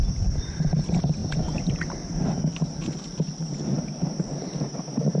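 Creek-side ambience: low water movement around a wader, with scattered faint clicks and rustles as fly line is handled, over a thin, steady high-pitched whine.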